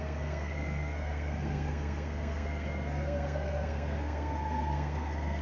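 Renfe Civia electric commuter train pulling out of an underground station, its traction motors whining steadily upward in pitch as it accelerates away, over a steady low hum.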